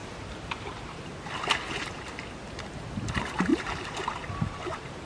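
Water splashing and sloshing as long-tailed macaques swim and dive, in bursts about a second in and again from about two and a half to four seconds in.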